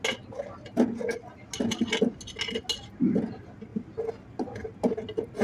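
Steel kitchenware clinking: a utensil knocking against a stainless-steel kadhai and a steel plate as fried gulab jamuns are scooped out of the oil, a series of light, irregular clinks.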